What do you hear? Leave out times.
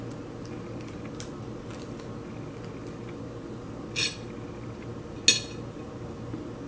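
Scattered sharp clicks and taps from cooked shrimp being peeled by hand and from a spoon and fork knocking against a ceramic plate, over a steady low background hum.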